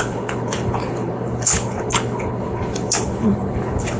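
A person chewing baked chicken with wet, squishy mouth sounds and a few sharp lip smacks, the loudest about one and a half seconds in, as she eats with her fingers.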